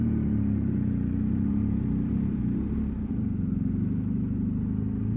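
BMW R1250 GS boxer-twin motorcycle engine running steadily at city speed, its pitch wavering slightly, heard from on board the bike.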